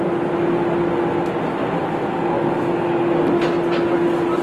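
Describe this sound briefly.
Steady interior noise of a Tokyo Metro 10000 series train car: an even rush of air-conditioning and running gear under a constant hum.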